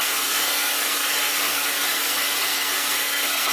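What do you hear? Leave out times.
Hand-held hair dryer running steadily, a rush of air with a steady high whine, blowing hot air to soften the glue holding the tablet's screen.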